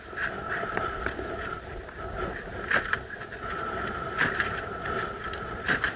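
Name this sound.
snowmobile repair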